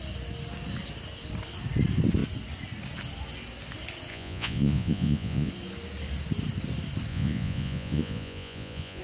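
Night insects, cricket-like, chirping in an even, rapid pulse several times a second. Louder bursts of low rustling and knocks from handling and movement close to the microphone come about two seconds in, about five seconds in, and again near the end.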